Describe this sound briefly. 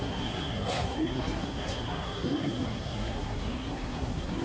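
Railway station platform ambience: a steady background hum beside a stopped electric commuter train.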